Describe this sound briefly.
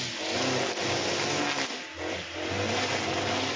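Brush cutter powered by a Honda GX35 four-stroke engine, running at high revs while cutting grass, with the engine note dipping briefly many times.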